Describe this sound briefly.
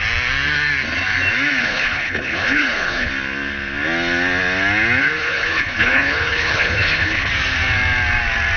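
Vintage motocross motorcycle's engine heard from on board, its pitch climbing and dropping back again and again as it accelerates and changes gear along the dirt track, over a steady hiss of engine and wind noise on the microphone.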